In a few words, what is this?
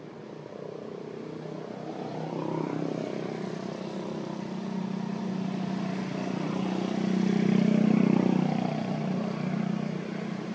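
engine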